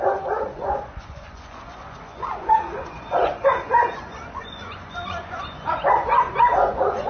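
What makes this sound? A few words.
puppy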